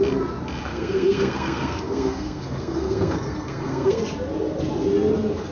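A flock of fantail pigeons cooing, several birds calling over one another with low, repeated coos about once a second.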